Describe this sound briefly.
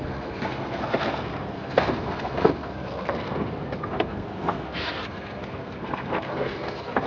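Small boat moving on the water: irregular splashes and knocks of strokes in the water over a steady rush of water and wind on the microphone, with a faint steady hum underneath.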